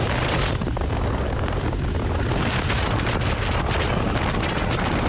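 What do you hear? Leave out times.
Heavy wind buffeting on the microphone of a riding motorcycle, over the low, steady rumble of its engine.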